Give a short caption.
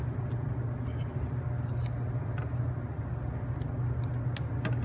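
Irregular light clicks and taps of a thin laser-cut plywood parts sheet as it is handled and a wooden piece is pressed out of it, over a steady low hum.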